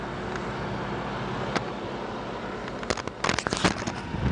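Travel trailer's rooftop air conditioner running on high cool, a steady rush of air from the ceiling vent. A few sharp clicks and crackles come past the middle, and near the end the blowing air hits the microphone as a louder low buffeting rumble.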